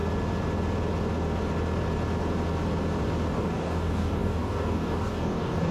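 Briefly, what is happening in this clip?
A light aircraft's piston engine and propeller running steadily in flight, heard from inside the cockpit as an unchanging drone.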